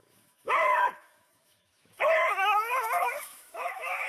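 German Shepherd puppy barking: one short bark about a second in, then a longer bark with a wavering pitch, and more barking near the end.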